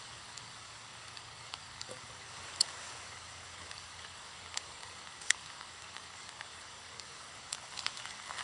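Food frying in cooking oil in an uncovered skillet over a wood-burning camp stove: a steady sizzle with scattered sharp pops.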